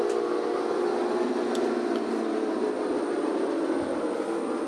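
1930s turret lathe running on a variable-frequency drive: a loud, steady mechanical whir from the machine with several even tones.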